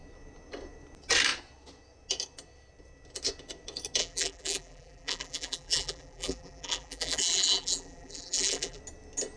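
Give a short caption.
Scattered small clicks, taps and knocks of parts and hand tools being handled during 3D printer assembly.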